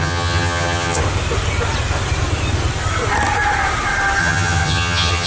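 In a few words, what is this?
rooster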